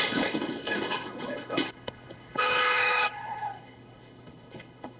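A car horn sounds one steady blast of under a second, about two and a half seconds in, after a second or two of scattered noise.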